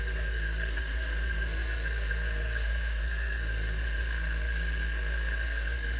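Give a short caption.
Radical race car's engine idling steadily in neutral, heard from the cockpit, with a steady high-pitched whine running alongside the idle.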